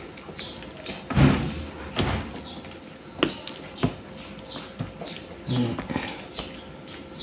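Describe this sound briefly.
Hands pressing and rubbing salt and black pepper into raw beef steaks on a plate, with a few soft thumps.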